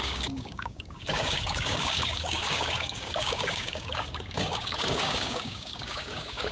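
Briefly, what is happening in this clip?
Live fish thrashing and splashing in the water of a plastic-tarp-lined boat hold, in irregular bursts with a few sharp slaps.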